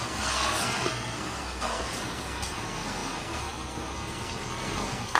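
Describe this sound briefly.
Mitsubishi Montero Sport GT 4x4's diesel engine pulling steadily as the SUV crawls up a steep, rocky dirt trail, heard from behind the vehicle.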